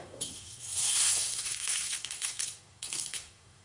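Dried whole green moong beans rustling and rattling as a hand scoops them in a glass bowl and scatters them: a dense run of small clicks for about two seconds, then a shorter burst about three seconds in.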